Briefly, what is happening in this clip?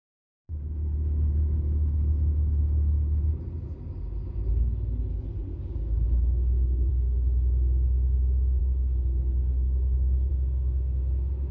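Caterpillar-engined 2008 Denning Phoenix low-floor bus running, heard from inside the passenger cabin.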